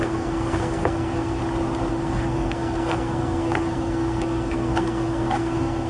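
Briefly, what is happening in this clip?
A steady low hum over background hiss.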